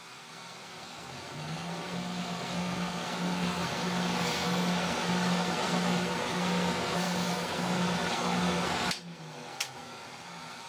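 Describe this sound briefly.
Old Colchester lathe running under power while cutting a metric thread, with a steady whine.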